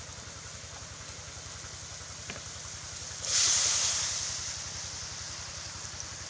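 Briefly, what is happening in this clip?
Food frying in oil in a steel wok over a wood fire: a steady sizzling hiss.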